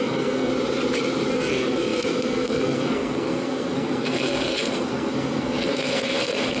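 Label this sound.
plastic container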